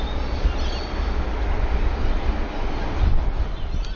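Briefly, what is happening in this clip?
3000-class diesel railcar running past.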